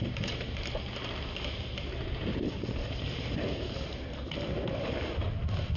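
Rustling and handling noise from a player shifting behind barrels with gear and a pistol in hand, with two sharp clicks, about four and a half seconds in and near the end.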